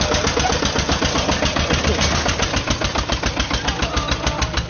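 Single-cylinder diesel engine of a concrete mixer machine chugging hard under load as the machine is driven up a ramp. It opens up sharply at the start into loud, even beats, about six or seven a second.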